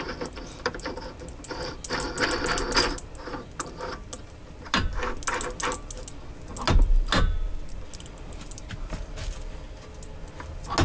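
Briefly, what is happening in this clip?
Sharp metallic clicks and clacks at irregular intervals, with a few short rattles, as the collet closer and draw tube on an Atlas 10-inch lathe are worked and adjusted by hand.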